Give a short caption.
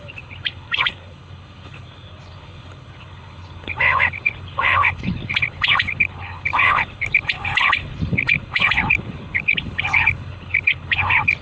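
Common quail calling: a few short calls.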